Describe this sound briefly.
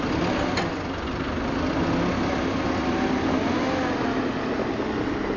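JCB telehandler's diesel engine running steadily under load while it lifts a stack of hay bales off a flatbed trailer and drives off with them, its pitch rising and falling slightly.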